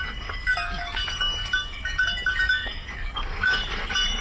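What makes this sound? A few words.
knife whittling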